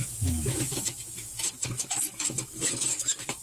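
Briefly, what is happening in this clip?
Light clicks, taps and scraping as a refrigerator's defrost heater tube is handled and pushed back into its mounting clips under the evaporator coil, over a faint steady hiss.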